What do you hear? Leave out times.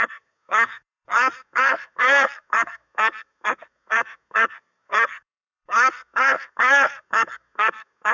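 Duck quacking.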